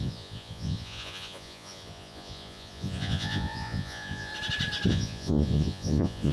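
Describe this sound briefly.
Animal calls.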